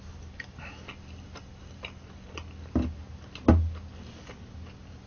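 Scattered faint clicks and ticks over a steady low hum. About two and a half seconds in come two louder dull knocks, less than a second apart, fitting a glass mug of cola being put down on a wooden desk.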